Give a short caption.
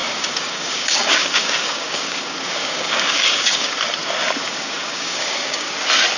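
Dry leaf litter rustling and crackling in scattered short bursts as macaques move and forage over it.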